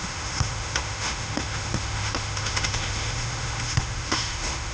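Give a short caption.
A football being struck and caught in a goalkeeper drill.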